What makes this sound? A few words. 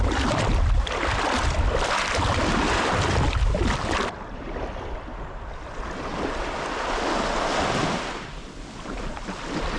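ocean waves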